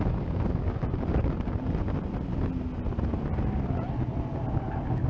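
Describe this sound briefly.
Onboard sound of a Caterham Seven racing car at speed on track: its four-cylinder engine's note climbing and dropping through gear changes, under heavy wind buffeting on the microphone in the open cockpit.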